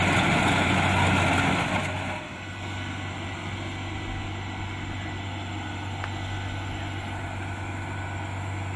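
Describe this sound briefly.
Kubota DC-70 Plus combine harvester's diesel engine running under load while cutting rice, with a steady low hum, growing louder as the machine comes closer.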